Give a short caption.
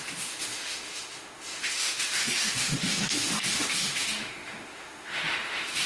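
Pembroke Welsh corgi running through the rooms on hardwood floor.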